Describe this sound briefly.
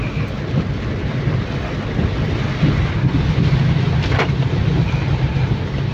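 Steady low engine and road rumble heard inside a car cabin while driving through rain, with a hiss of rain and tyres on the wet road.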